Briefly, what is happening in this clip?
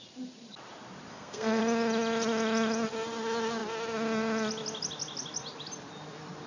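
A bee buzzing in flight, a steady hum that comes in three spells.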